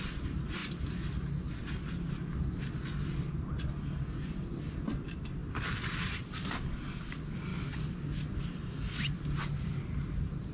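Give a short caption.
Insects chirring steadily in a high, even tone, with a few sharp clicks and small knocks from handling a camping gas stove and its canister.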